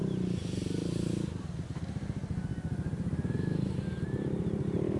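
A small engine running steadily, a low, rapid, even pulse like a motorcycle idling. A few faint, thin high chirps come in about three to four seconds in.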